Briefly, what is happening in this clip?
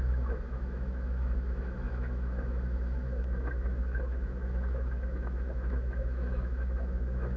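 Motorboat running steadily under way on its Mercury Verado outboard.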